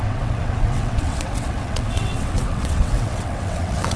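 Steady low background rumble with a few faint clicks, then a short paper rustle near the end as a textbook page is turned.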